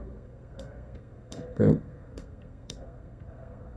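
A handful of faint, irregular clicks of a stylus tapping on a tablet screen while handwriting.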